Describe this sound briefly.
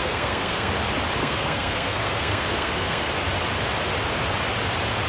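Meat skewers sizzling on a barbecue grill: a steady hiss with faint crackles and a low rumble underneath.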